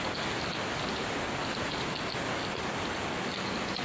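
Four-week-old Maine Coon kitten just starting on solid food, chewing at a dish: faint, irregular small clicks, a few a little louder than the rest.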